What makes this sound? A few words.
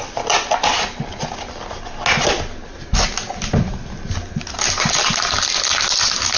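card pack wrapper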